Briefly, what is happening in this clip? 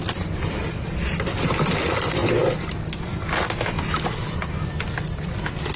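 Plastic fish-shipping bags rustling and crinkling as hands handle them, with scattered light taps.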